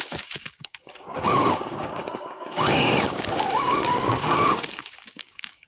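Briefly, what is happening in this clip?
Axial SCX10 Pro RC rock crawler's electric motor and geared drivetrain whining in throttle bursts, rising in pitch as it pulls, with its tyres scraping and crunching over rock and dirt.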